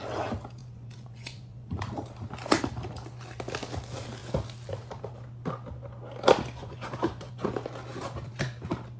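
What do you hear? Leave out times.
Plastic shrink-wrap being torn off a cardboard trading-card box, the cellophane crinkling, with irregular sharp snaps and rustles as the box is turned and opened.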